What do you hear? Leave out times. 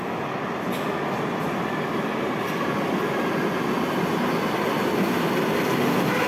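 Madrid Metro Serie 3000 electric train running through an underground station, over a steady rumble of wheels on rail. Its traction motors whine in several tones that fall as it brakes into the platform, hold steady.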